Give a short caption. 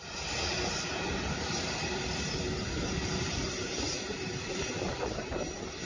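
Twin jet engines of an Airbus A320-family airliner running as it taxis, a loud steady rush with a high whine.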